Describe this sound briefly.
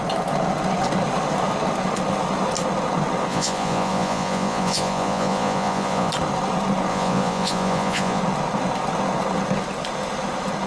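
Shabu-shabu broth simmering steadily in a hot pot on its burner, a continuous low rumble, with scattered light clicks of chopsticks against bowl and pot and small eating sounds.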